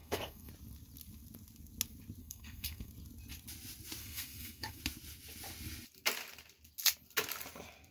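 Wood fire burning in a clay oven, a steady low rumble with scattered crackles. Near the end come several sharp snaps as dry spaghetti is broken by hand.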